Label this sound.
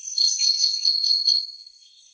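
bird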